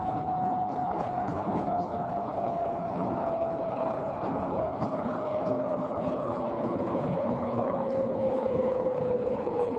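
Tokyo Metro 16000 series subway train, heard from inside the car: the whine of its Mitsubishi IGBT-VVVF inverter and permanent-magnet synchronous traction motors falls steadily in pitch as the train slows, over steady rolling noise with faint rail clicks.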